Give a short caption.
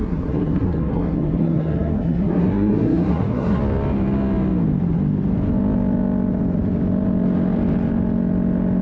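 Dirt bike engine cruising steadily, heard close up from the rider's own bike, with wind rumble on the microphone.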